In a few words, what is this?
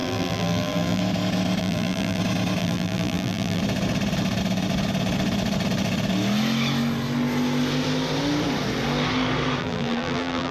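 drag car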